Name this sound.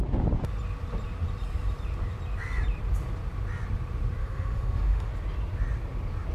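train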